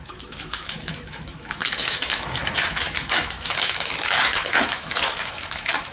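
A 2013-14 Upper Deck Series 1 hockey card pack being torn open and its wrapper crinkled, a dense run of crackles that grows louder about one and a half seconds in and dies away near the end.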